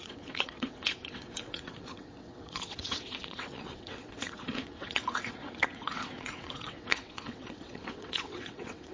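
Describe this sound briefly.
Close-miked biting, crunching and chewing of sauce-coated fried chicken drumsticks, with many sharp crunches of the crisp breading between quieter chewing.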